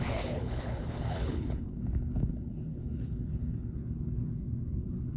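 A hand iron pushed along a folded cotton quilt binding, its sole rubbing over the fabric in a steady hiss that stops about two seconds in. A light knock follows, then only a low steady room hum.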